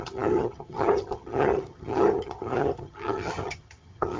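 Wooden spoon stirring a liquid soap mixture in a pot, a swishing scrape with each stroke, about two strokes a second.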